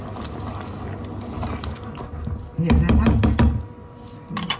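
A wooden or plastic spatula knocks several times in quick succession against a paella pan, about three seconds in. Two lighter taps follow a little over a second later, over a low steady hum.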